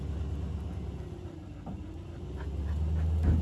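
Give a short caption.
Pickup truck engine running with a steady low rumble, its pitch wavering up and down.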